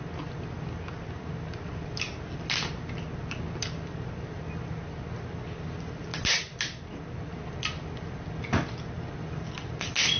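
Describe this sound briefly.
Boiled crab leg shells cracking and snapping as they are broken apart by hand: a scattered series of sharp cracks.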